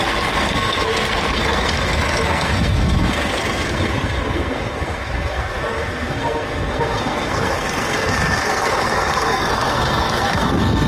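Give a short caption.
Scania R490 truck's 13-litre inline-six diesel engine idling steadily.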